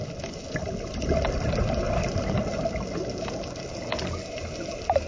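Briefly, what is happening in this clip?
Scuba regulator breathing and exhaled bubbles, heard muffled through an underwater camera housing.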